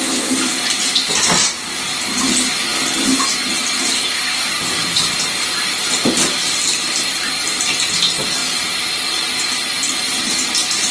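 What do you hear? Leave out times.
Handheld bathroom shower spraying water onto a cat and the floor of a bathtub.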